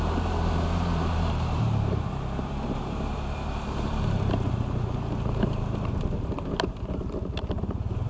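Honda Vario 125 scooter's single-cylinder engine running while riding, its hum dropping in pitch about one and a half seconds in and rising again later as the throttle changes, with wind on the microphone. A few sharp clicks come around six and a half to seven and a half seconds in.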